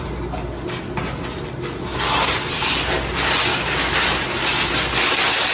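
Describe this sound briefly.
Parchment paper being pulled from its box and spread flat on a countertop: crinkling and rustling in two long stretches.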